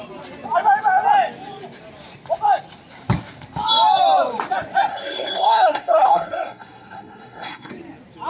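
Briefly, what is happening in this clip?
Volleyball being struck.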